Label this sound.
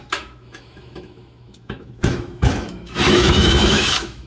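impact driver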